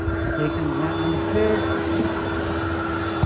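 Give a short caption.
Ultra Steam coin-operated carpet and upholstery extractor running, its vacuum motors making a steady suction noise with a constant hum.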